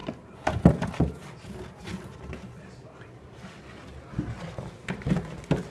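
A dog nosing and pawing at a cardboard 12-pack soda box, giving irregular knocks, thumps and scrapes of cardboard. The loudest knocks come about half a second in and again near the end.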